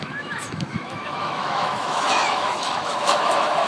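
Indistinct voices in the open air, with a steady rushing noise that swells from about a second in.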